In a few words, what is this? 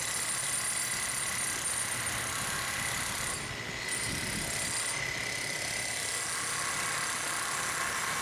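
crane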